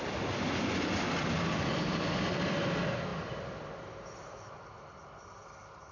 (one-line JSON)
{"title": "Heavy goods train 1meter away on the bridge, Vltavanů, Praha, Czechia - Heavy goods train 1meter away on the bridge", "date": "2022-06-14 13:11:00", "description": "The footpath on this bridge runs only a meter from the rail track, so passing trains feel extremely close. This one isn't moving so fast, but the vibrations in the bridge structure underfoot are still noticeable.", "latitude": "50.03", "longitude": "14.40", "altitude": "194", "timezone": "Europe/Prague"}